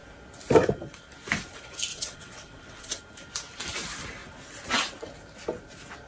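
Rustling and brushing as printed fabric graduation stoles are handled and held up, a few soft scrapes and swishes, the loudest about half a second in.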